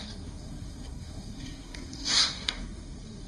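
Elastic bandage wrap being pulled off its roll and stretched around a thigh: two short rasps, one at the start and one about two seconds in, with a light click just after the second.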